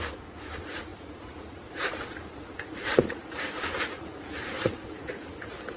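A hand tossing and squeezing shredded raw vegetables with dry gram flour and spices in a bowl: soft, irregular rustling and squishing, with two brief knocks, the first near the middle and the second a little later.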